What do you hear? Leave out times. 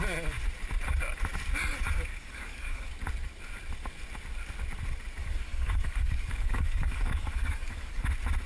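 Mountain bike rattling and thudding down a rough, rocky, snow-covered trail, picked up by the rider's GoPro as a low rumble with many knocks and wind on the microphone.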